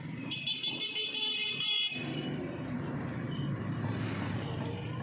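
A vehicle horn sounds about half a second in, holding for about a second and a half before cutting off abruptly, over steady street traffic noise.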